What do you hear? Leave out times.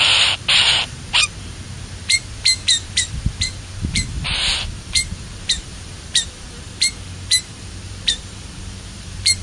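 American crow giving short, harsh caws.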